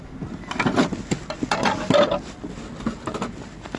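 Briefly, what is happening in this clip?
Irregular sharp knocks and clinks of objects being handled, with short rustling or scraping noises between them.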